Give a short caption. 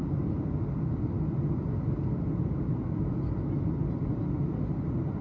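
Steady low rumble of engines and rushing air inside the passenger cabin of a Boeing 737 MAX 8 in flight, on its descent toward landing.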